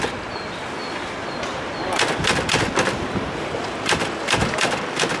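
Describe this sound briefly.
Portable typewriter being typed on: fast runs of sharp key clacks, broken by a few short pauses.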